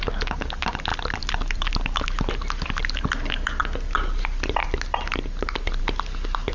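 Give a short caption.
Close-miked ASMR trigger sounds: a dense, irregular run of small sharp clicks and crackles.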